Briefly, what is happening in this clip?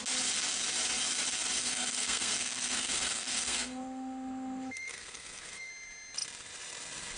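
MIG welder tack-welding a steel part.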